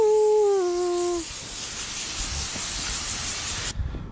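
Airless paint spray gun hissing steadily as it lays a coat of roof paint onto roof tiles, cutting off suddenly near the end. A voice sings a long held note over the first second and a half.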